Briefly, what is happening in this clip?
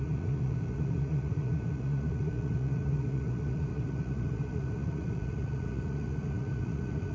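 Cabin noise of an ATR 42-600 turboprop landing: a steady drone from its Pratt & Whitney PW127 engines and propellers with a high steady tone.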